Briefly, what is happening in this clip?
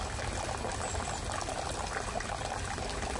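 Steady rushing noise like running water, with a couple of faint clicks.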